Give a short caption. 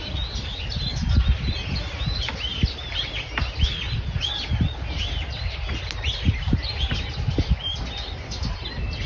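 Small birds chirping.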